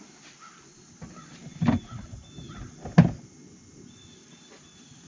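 Two dull thumps about a second apart, the second the louder, over a faint steady outdoor background with a thin high insect drone.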